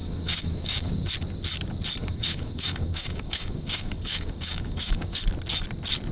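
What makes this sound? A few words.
ratchet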